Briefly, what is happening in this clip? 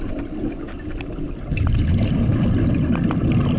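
Scuba regulator breathing heard underwater: surges of bubbling exhaled air alternating with the hiss of inhalations, over several slow breaths.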